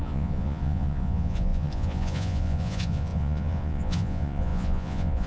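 Yanmar Vio25 mini excavator's diesel engine running steadily, with scattered sharp cracks and knocks over it.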